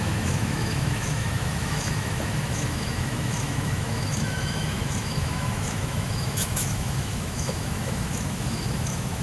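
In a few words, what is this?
insect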